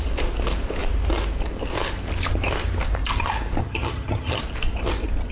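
Close-miked crunchy chewing of a sesame-coated fried rice-flour donut (bánh cam), its crisp fried crust crackling irregularly with each bite.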